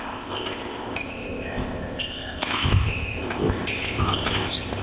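Badminton rackets striking shuttlecocks with sharp hits every second or so, mixed with several short squeaks of sports shoes on a wooden court floor.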